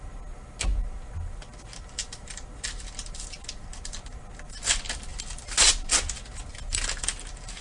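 A sharp click about half a second in, then a foil booster pack of Pokémon cards crinkling as it is handled and torn open, loudest around five and a half seconds in.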